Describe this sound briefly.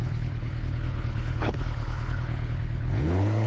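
Sport motorcycle's inline-four engine idling steadily, with five quick throttle blips in which the revs rise and drop back.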